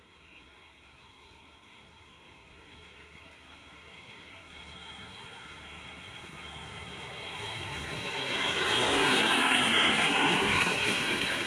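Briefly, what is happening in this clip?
Diesel-hauled container freight train approaching and passing.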